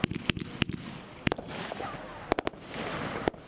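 Brothers Pyrotechnics 'Make My Day' 107-shot firework cake firing: a string of sharp bangs at uneven spacing, with a dense crackle between them.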